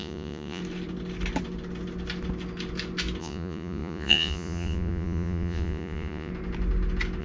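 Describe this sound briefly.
Scattered light taps and clicks of crisp fried taco shells and fish being handled over ceramic plates.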